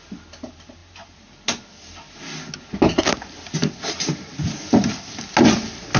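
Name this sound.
handling noise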